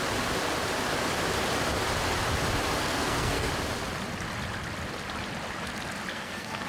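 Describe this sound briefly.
Water pouring over a river outfall's sluice gate, a steady rush.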